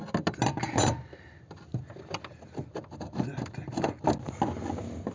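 Hand-fitting the retaining ring over a car's fuel pump module: irregular clicks, knocks and rubbing of parts, with a louder cluster of knocks about half a second in.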